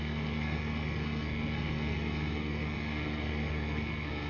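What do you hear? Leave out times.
Cessna 172's piston engine and propeller droning steadily, heard in the cabin.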